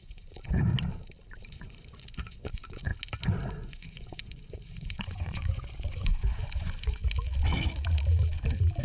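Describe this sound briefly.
Underwater sound picked up by a camera in its housing: muffled water movement with low rumbling swells and a steady crackling hiss, broken by a few sharp knocks and clicks.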